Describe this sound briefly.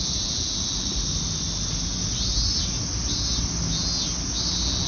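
Insects calling in a steady high drone.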